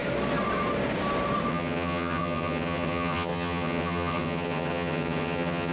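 Kobelco SK200 hydraulic excavator's diesel engine and hydraulics working steadily as the bucket digs hot asphalt mix out of a dump truck bed and lifts it, with an on-off high whine during the first few seconds and a single low thump about three and a half seconds in.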